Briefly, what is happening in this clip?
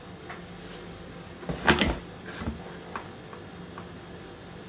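Short clunks and knocks of a glass container being gripped and shifted on a stainless steel bench while a silicone spatula smooths ice cream mix in it.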